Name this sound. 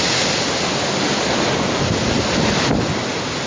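ocean waves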